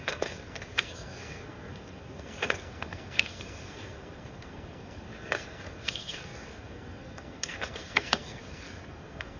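Stiff photocard pages flipped and handled: scattered soft clicks and brief paper rustles.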